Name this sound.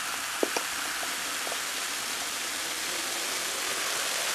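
pouring soda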